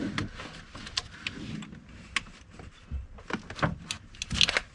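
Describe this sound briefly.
A wrench working the belt tensioner of a 6.0 Power Stroke diesel to release the belt tension: scattered light metal clicks and knocks.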